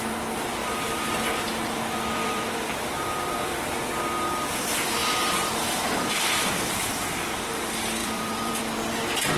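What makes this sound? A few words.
excavator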